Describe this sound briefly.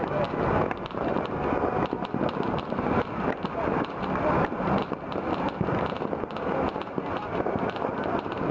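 Dense, continuous popping and crackling of many firecrackers and fireworks going off at once across a city, the small bangs overlapping without a break.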